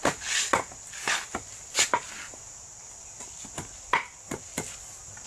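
A knife chopping sugar cane: a series of sharp knocks at uneven intervals, the loudest about four seconds in.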